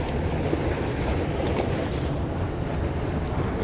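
Steady rush of spillway water churning over rocks.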